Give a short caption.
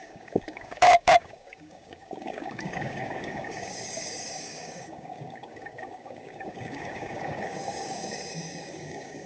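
Scuba diver breathing through a regulator, heard underwater.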